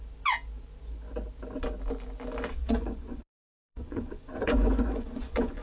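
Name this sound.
jackdaw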